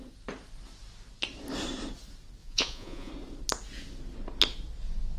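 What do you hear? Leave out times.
Wet ASMR mouth sounds made right at the microphone.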